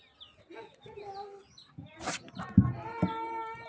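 Small birds chirp for the first two seconds. Then comes a brief rush of noise and a thump, and about three seconds in a rooster gives one long crow.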